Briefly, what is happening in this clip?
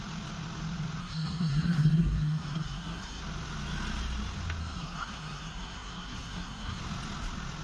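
Steady background rumble and hiss, like distant traffic, with a few light clicks and several short high tones.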